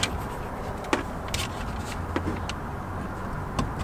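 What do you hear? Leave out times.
Several light clicks and taps, spread irregularly, from hands handling a rear-view mirror dash cam and tucking its thin power cable up along the headliner, over a low steady rumble.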